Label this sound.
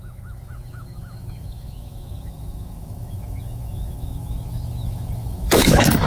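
rifle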